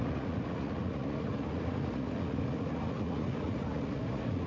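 A pack of winged sprint car engines running together at a steady pace, the field rolling through the turn in formation before the start.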